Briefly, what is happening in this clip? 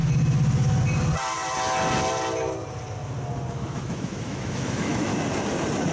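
KCS SD70MAC diesel locomotive sounding its horn in a series of blasts, some long and some short, as it approaches. Its engine rumble swells as it passes.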